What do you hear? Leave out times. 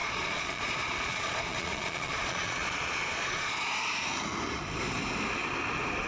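F/A-18 jet engines running at full power on a carrier catapult.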